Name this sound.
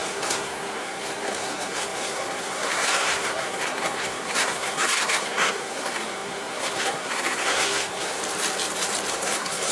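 paper handling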